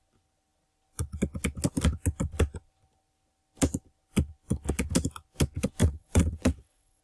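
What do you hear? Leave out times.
Typing on a computer keyboard close to the microphone.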